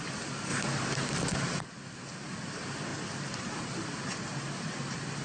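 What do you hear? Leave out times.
Steady outdoor forest ambience, an even hiss.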